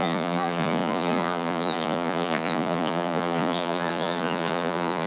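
Outdoor ambience: a steady background hiss with scattered short, high bird chirps, the clearest about one and a half to two and a half seconds in, and a faint murmur of distant voices.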